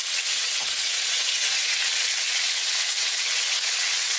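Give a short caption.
Raw chicken pieces sizzling steadily in hot olive oil in a nonstick pan, just added and starting to sear.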